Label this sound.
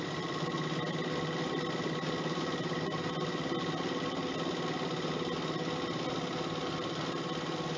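sewing machine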